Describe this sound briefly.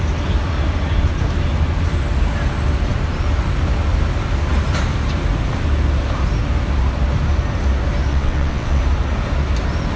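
Steady low rumble of outdoor background noise, with no clear single event standing out.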